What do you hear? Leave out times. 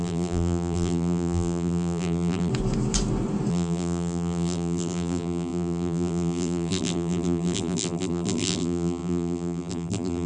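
A steady low machine hum with one constant tone, such as a kitchen fan or appliance motor, under scattered clicks and crinkles of plastic sauce sachets being handled and squeezed into bowls.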